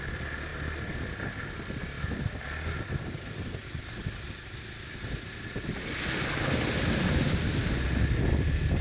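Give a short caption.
Hero Xpulse 200 motorcycle's single-cylinder engine running while riding off-road, with wind on the microphone.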